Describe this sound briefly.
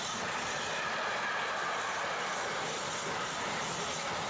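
Container freight train's wagons rolling past at speed: a steady, loud noise of steel wheels running on the rails.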